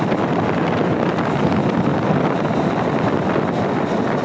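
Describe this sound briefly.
Steady wind rushing over the microphone mixed with the road noise of a moving vehicle, unbroken throughout.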